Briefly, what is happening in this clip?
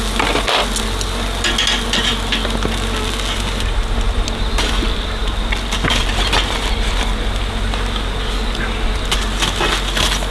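Open wood-fire grill with steak cooking.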